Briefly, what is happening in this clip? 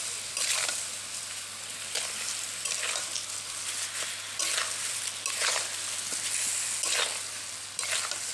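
Indian jujubes frying in mustard oil in a kadai, sizzling steadily.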